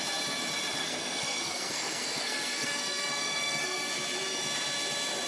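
Antique DC generator running steadily, belt-driven by an engine at about 750 rpm: a constant mechanical whir with several high steady whines. The carbon brushes are audibly rubbing on the commutator, not seated correctly, which the men take for brush drag.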